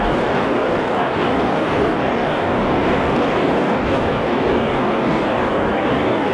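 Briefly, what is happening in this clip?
Interior running noise of a Moscow Metro 81-717.5M 'Nomernoy' car travelling through a tunnel: a loud, steady noise of wheels on rails and running gear. It neither rises nor falls.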